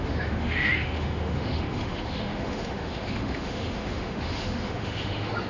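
Caged farm birds calling now and then: scattered short chirps, with one louder call about half a second in, over a steady background noise.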